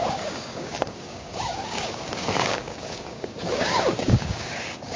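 Zipper on an iKamper Skycamp rooftop tent's fabric cover being pulled open in several strokes, each rasp rising and falling in pitch as the pull speeds up and slows, with a knock about four seconds in.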